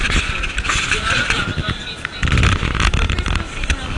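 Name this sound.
voices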